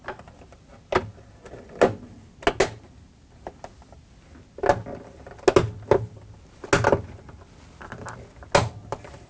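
Plastic front cover of a refrigerator's control panel being pressed and clipped into place: about ten sharp plastic clicks and knocks, spaced irregularly.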